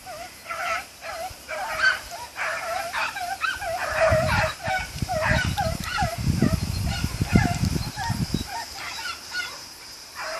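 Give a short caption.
A pack of red and blue tick beagles giving tongue on a hare's trail.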